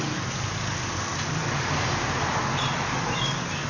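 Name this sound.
background noise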